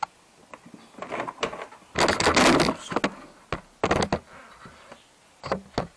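Hard plastic clattering, knocking and scraping as a Honda Click 150 scooter's under-seat storage box is worked loose in its frame. It comes in several bursts, the loudest about two to three seconds in, with a few sharp clicks near the end.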